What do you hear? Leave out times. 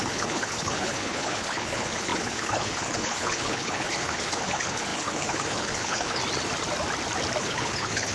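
Small forest brook babbling over stones: a steady rush of running water.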